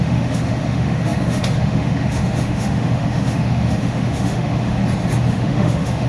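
Paper Mate mechanical pencil scratching on paper in many short strokes while drawing, over a steady low hum.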